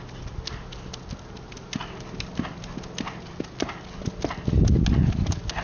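Hoofbeats of a Saddlebred gelding under saddle on a dirt arena footing, a run of short irregular clicks as the horse goes by at a lively gait. About four and a half seconds in there is a loud low rumble lasting about half a second as the horse comes close.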